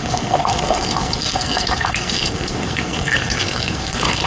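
Pickling brine pouring in a thin stream from a glass measuring cup through a plastic funnel into a glass canning jar of hard-boiled eggs: a faint, irregular trickle and drips.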